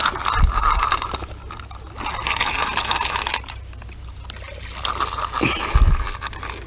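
Close handling noises as a caught bullhead is held and unhooked: rustling and scraping in several stretches, with a low bump about half a second in, another near the end, and one sharp click in between.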